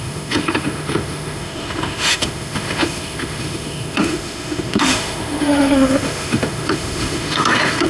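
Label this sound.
knocking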